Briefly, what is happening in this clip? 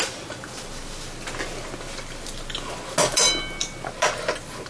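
Scattered light clinks and knocks of a drinking glass and tableware being handled.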